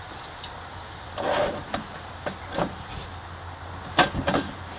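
New brake line tubing being handled and fitted by hand into the engine bay: scattered light metallic clicks and rubs as the line touches brackets and the frame, with a few sharper ticks about four seconds in. A steady low hum runs underneath.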